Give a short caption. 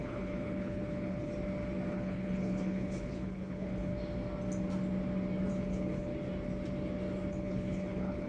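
Cabin noise of a Boeing 737-800 with its CFM56 turbofan engines running: a steady low drone and a thinner steady whine over a constant rush of air.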